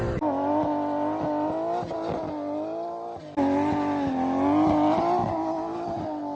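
Toyota Soarer's 1JZ straight-six engine revving hard at high rpm, its pitch rising and falling as the car is launched and driven off. The sound breaks off and jumps abruptly a few times.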